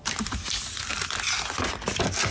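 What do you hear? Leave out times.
Sticker-book pages and sticker sheets being handled.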